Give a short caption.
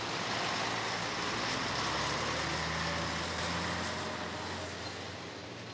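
Heavy industrial machinery and engine noise.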